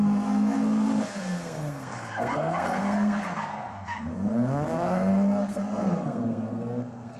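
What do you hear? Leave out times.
Classic Ford Escort Mk2 driven hard through a cone slalom, its engine revving up and falling back again and again as it is worked between the cones, with some tyre squeal.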